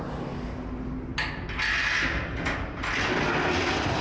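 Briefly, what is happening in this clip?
A vehicle engine rumbles low.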